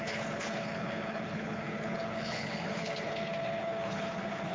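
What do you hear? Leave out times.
A steady machine hum with held tones, broken by a few faint light clicks.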